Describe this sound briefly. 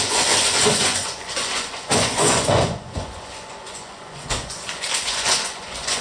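Rummaging at an open fridge: irregular rustling and knocking as things are handled and a plastic-wrapped item is taken out, in three short bouts.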